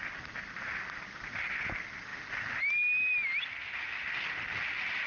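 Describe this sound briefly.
Steady rushing noise of ocean surf breaking on a sandy beach.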